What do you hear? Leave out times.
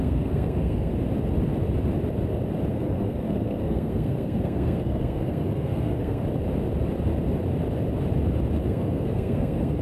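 KTM Duke 390 single-cylinder motorcycle ridden at a steady road speed, heard mostly as loud, steady wind rush on the action camera's microphone, with the engine and tyres beneath it.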